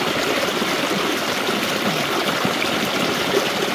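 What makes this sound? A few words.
waterfall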